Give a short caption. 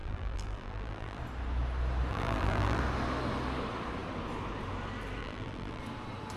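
Street traffic: a motor vehicle passes close by.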